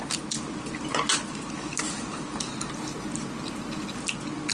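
Spoon and chopsticks clinking against a bowl while eating: a few short, scattered clicks, the loudest about a second in, over a steady low hum.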